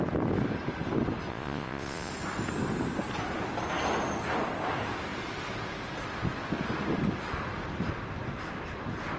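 Container freight train's loaded flat wagons rolling past at speed: a steady rumble with repeated clacks as the wheelsets cross rail joints, and a couple of faint, brief high wheel squeals.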